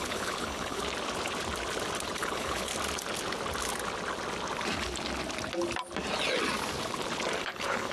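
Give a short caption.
A big pot of thick tamarind fish gravy boiling hard over a wood fire, with a steady bubbling and spluttering.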